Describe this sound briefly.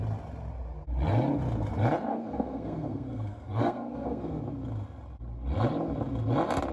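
A 5.7 Hemi V8 idling steadily.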